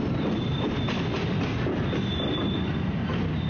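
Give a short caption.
Amtrak Superliner bilevel passenger cars rolling past close by: a steady rumble of wheels on rail with high wheel squeal coming and going.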